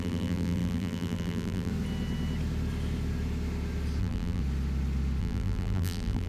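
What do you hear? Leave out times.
Subaru Impreza WRX STI's turbocharged flat-four engine idling with a steady low rumble.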